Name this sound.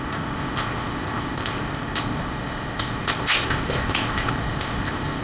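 eating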